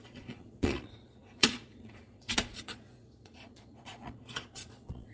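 Knife cutting a slice of white bread around an upturned stainless steel bowl used as a mould: short, irregular scraping strokes with a few sharp clicks of the blade on the metal and the plate, the sharpest about one and a half seconds in.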